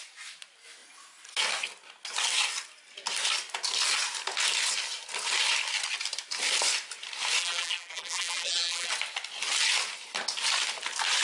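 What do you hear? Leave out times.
Hands mixing chunks of raw pork with sauce in a metal bowl.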